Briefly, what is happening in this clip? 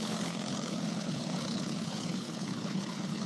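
A pack of racing karts with Briggs & Stratton Animal single-cylinder four-stroke engines running on the track, their engines blending into one continuous drone.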